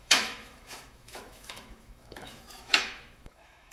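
Metal pieces being worked loose and handled by gloved hands: scraping and rubbing, with a louder scrape about a third of a second in and another about three seconds in.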